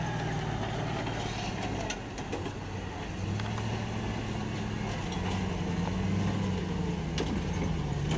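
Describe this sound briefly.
Four-wheel-drive engines revving up and down as they crawl in low gear over a rocky, washed-out track, getting louder as the first vehicle comes closer.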